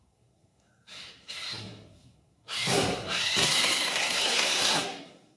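Power drill running in short bursts, then a longer run of about two and a half seconds with a whine that rises as it spins up, driving into the wooden shelf frame.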